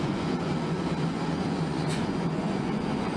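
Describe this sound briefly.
ÖBB class 1142 electric locomotive and its double-deck coaches rolling slowly to a stop alongside the platform, a steady train running noise.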